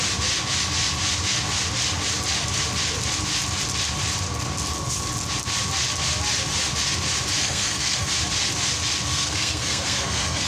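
Black chickpeas being roasted in hot sand in a large iron wok, stirred and scraped with a long-handled stirrer in a fast, even rhythm of about four strokes a second, the sand and grain rasping against the iron.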